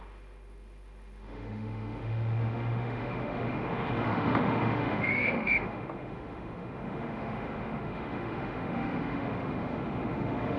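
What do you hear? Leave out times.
City street traffic: car engines and tyres in a steady wash of noise.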